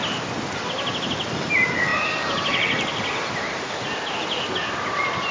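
Outdoor ambience of small birds chirping and trilling, short rapid runs of high notes repeating every second or so over a steady background hiss, with one brief louder sound about one and a half seconds in.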